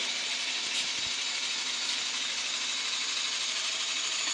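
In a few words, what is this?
lift motor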